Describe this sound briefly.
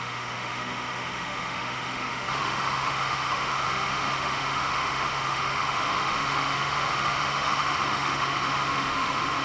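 Airboat engine and propeller running steadily at speed, heard from aboard.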